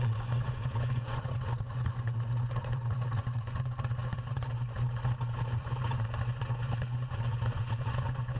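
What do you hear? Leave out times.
Iceboat's steel runners rumbling over the ice at speed: a steady low drone carried through the hull, with a hiss of wind and ice noise over it.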